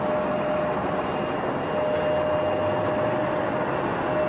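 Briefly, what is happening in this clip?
Boeing 777X's GE9X turbofan engines running at taxi power: a steady roar with a high, even whine, slowly getting louder as the jet approaches.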